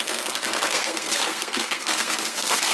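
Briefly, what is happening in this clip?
A large sheet of paper being crumpled and crinkled by hand: a dense, continuous crackling rustle.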